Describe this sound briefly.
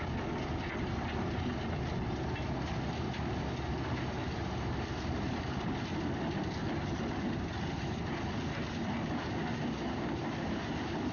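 Agri World FM-2000.12 mobile hammer crusher running under load, its hammer rotor breaking rubble with a loud, steady, dense rattling clatter of stone over the machine's engine.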